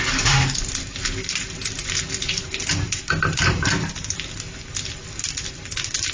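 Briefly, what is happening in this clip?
Mustard seeds and dried red chillies frying in hot groundnut oil in a small pan: quick, irregular pops and crackles over a steady sizzle as the mustard seeds splutter. That spluttering is the sign that the tempering is done.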